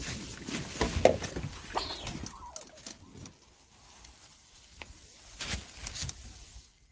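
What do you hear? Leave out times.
Irregular handling noises: rustling, scraping and light knocks and clicks.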